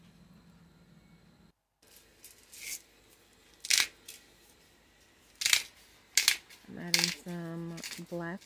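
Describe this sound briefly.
A metal spoon whisking egg yolks, half-and-half and shredded parmesan in a plastic measuring cup: rapid clicking and scraping against the cup's sides.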